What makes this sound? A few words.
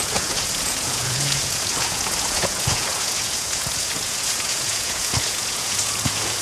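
rain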